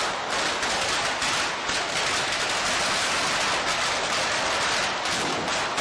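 Firecrackers set into a falla exploding in a dense, unbroken rapid-fire crackle, like a machine gun, before stopping abruptly at the end.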